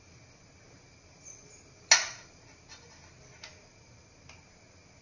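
A metal teaspoon clinks once sharply about two seconds in, then taps a few times faintly, as hard ghee is scooped and dropped into a stainless steel pan.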